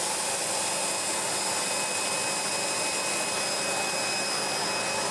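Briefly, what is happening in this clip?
Twin-screw extruder and strand pelletizer line running: a steady, loud blowing-air noise with a few constant high whining tones over it.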